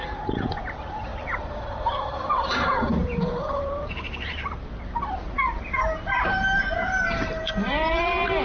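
Farmyard poultry calling: scattered clucks and short calls, then a longer arched call about seven and a half seconds in.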